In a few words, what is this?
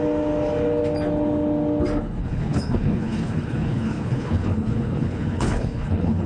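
electric train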